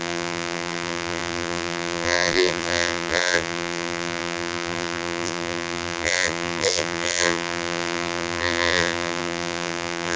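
A woman sniffling tearfully with short, sharp breaths, close to the microphone: two clusters of three sniffs about four seconds apart, then fainter breaths near the end.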